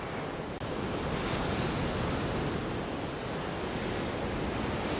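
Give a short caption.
Ocean surf.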